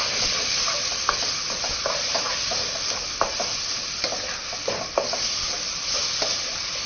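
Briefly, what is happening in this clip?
Tomatoes and onions frying at high heat in a pot, sizzling steadily while a wooden spoon stirs them, with scattered short clicks and scrapes of the spoon against the pot.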